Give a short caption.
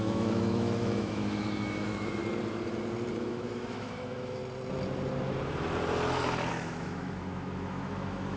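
Sport motorcycle engines revving and accelerating, one bike after another, the engine pitch rising and falling through gear changes.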